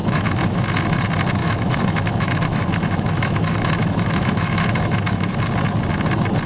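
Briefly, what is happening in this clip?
Steady cabin noise of a Boeing 777-300ER climbing at climb thrust: a constant low rumble from its GE90-115B engines mixed with the rush of airflow over the fuselage, heard from a window seat.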